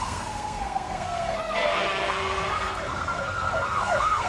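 Fire truck siren wailing, falling in pitch and then slowly rising again. From about two seconds in, a second siren joins with fast up-and-down yelps at about three a second.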